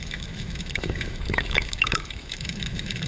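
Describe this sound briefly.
Muffled underwater sound heard through a submerged camera's housing: a low rumble of moving water with scattered sharp clicks and knocks, a few of them much louder than the rest.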